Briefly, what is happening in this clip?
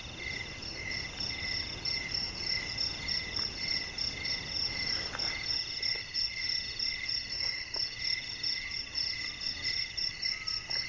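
Night chorus of crickets and other insects.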